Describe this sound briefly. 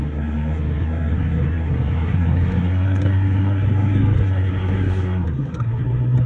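Chevy 454 (7.4-litre big-block V8) gas engine driving a 1994 Chevy 2500 pickup, heard from inside the cab. It is loud because the exhaust pipe is cut off ahead of the catalytic converter.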